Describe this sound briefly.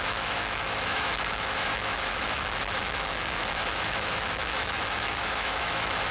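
Racing jet boat's engine running steadily at speed, heard from onboard, with a constant rushing noise over it.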